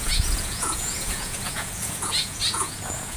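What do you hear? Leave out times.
Aviary birds: scattered short high chirps and the flutter of wings.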